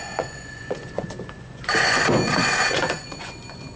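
Desk telephone ringing in double rings: one ring ends right at the start, and another sounds about one and a half seconds in, with a few light knocks in the gap between.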